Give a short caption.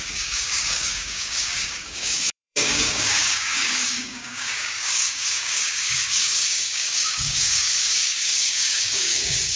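Sandpaper rubbed by hand over dried wall putty on the walls and ceiling, a steady scratchy hiss, with occasional dull bumps.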